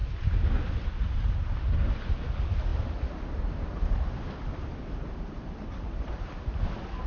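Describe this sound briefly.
Sea water washing along the hulls of a sailing catamaran under way, with wind buffeting the microphone in an uneven low rumble.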